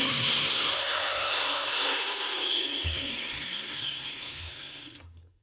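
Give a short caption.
Angle grinder with a cutting disc slicing into the steel chuck of a DeWalt cordless drill to free a seized chuck.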